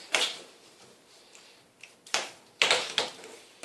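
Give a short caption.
Irregular scraping and scuffling: a hand brush's bristles rubbed and pushed against a French bulldog puppy and the laminate floor as it grabs at the brush.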